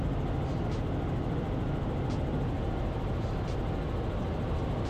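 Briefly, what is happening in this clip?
Helicopter in flight heard from inside the cabin: a loud, steady rumble of engine and rotor noise.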